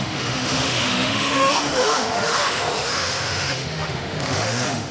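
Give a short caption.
Motocross dirt bike engines revving up and down as the bikes lap the track, the pitch rising and falling again and again with throttle and gear changes, often with more than one engine at once.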